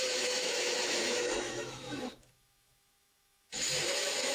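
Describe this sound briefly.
Cordless drill driving two screws.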